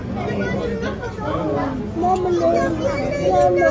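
People talking and chattering, among them a high-pitched voice, most likely a child's; the words are not made out.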